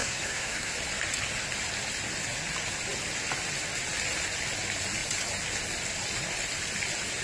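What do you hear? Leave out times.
Steady, even outdoor background hiss, like light rain or running water, with a few faint soft clicks of someone eating ripe papaya.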